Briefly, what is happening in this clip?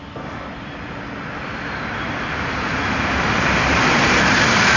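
E956 ALFA-X Shinkansen test train passing through a station at high speed.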